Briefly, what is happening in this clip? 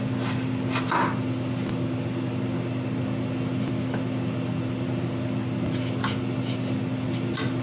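White styrene plastic kit parts handled and trimmed with a hobby knife on a wooden workbench: scattered sharp clicks and light rubbing.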